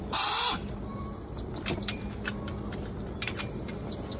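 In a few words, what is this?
hawk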